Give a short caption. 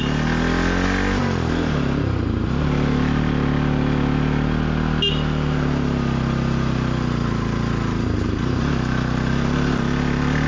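Bajaj Pulsar NS200's single-cylinder engine ridden hard.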